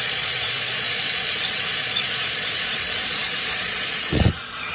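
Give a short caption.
Angle grinder running steadily, its disc grinding a steel bar with a high hiss and a steady motor whine, with a few brief knocks as the work shifts against the disc.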